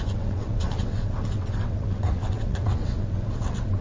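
A pen scratching on paper in many short strokes as words are handwritten, faint, over a steady low electrical hum.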